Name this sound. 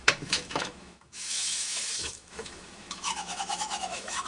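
toothbrush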